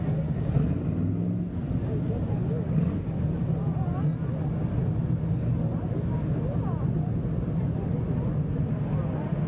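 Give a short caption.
Classic cars' engines running steadily as the cars pass slowly one after another, with spectators' voices chattering over the engine sound.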